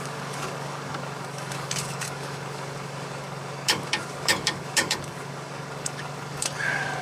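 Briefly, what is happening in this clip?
Metal clinks and clicks of a socket, extension and long torque wrench being fitted onto a truck's front brake caliper bolt, over a steady low hum.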